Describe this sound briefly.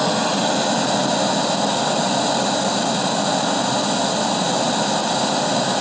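Pink noise played through a pair of Hertz SX165 Neo 6.5-inch speakers driven by a Hertz HMP4D amplifier, measured at about 118 dB. It is a steady, even hiss across all pitches that switches on abruptly a moment in and holds at a constant level.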